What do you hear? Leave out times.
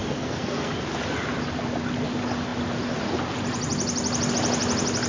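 Small lake waves lapping on a sandy shore, with wind buffeting the microphone and a distant motorboat engine humming steadily.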